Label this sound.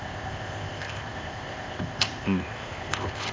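room tone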